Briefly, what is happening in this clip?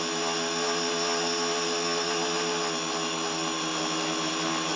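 A tricopter's three electric motors and propellers running in flight, heard from the camera on its frame: a steady multi-tone whine.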